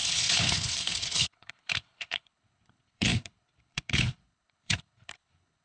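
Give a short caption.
Lego Technic beams, pins and a motor being snapped and clicked together by hand: about a dozen short, sharp clicks spread out with silence between them, some in quick pairs.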